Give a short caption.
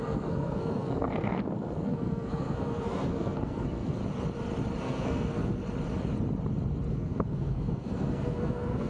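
Begode Master electric unicycle riding along: its hub motor gives a steady whine that drifts slightly up and down in pitch with speed, under constant wind buffeting on the microphone.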